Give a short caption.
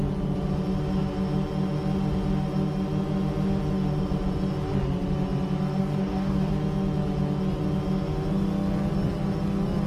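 DJI Phantom 2 quadcopter's four electric motors and propellers, heard from the GoPro mounted on the drone in flight: a steady buzzing hum made of several tones that drift slightly in pitch as the motors adjust speed.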